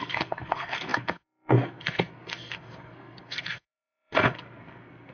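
Foil-wrapped trading-card packs rustling and crinkling as they are pulled from a cardboard box, then a few sharp clacks as the packs are set down on a wooden tabletop. The sound cuts out to dead silence twice.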